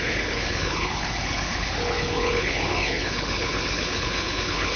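Telephone line tone heard through a phone's speaker while a call is being transferred: a steady beep-like tone ends just after the start and sounds again briefly about two seconds in, over a steady low background hum.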